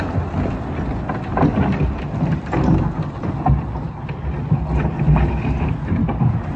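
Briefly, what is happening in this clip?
A heavy wooden floor platform framed with 2x10s is dragged across a dirt and gravel yard on a cable, an uneven scraping rumble broken by knocks, with the towing car's engine running.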